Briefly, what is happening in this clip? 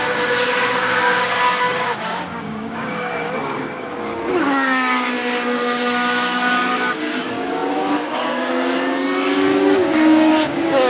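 Tyrrell 012's Cosworth DFY V8 Formula 1 engine at racing revs. Its pitch repeatedly rises as the car accelerates through the gears and falls away as it slows for corners.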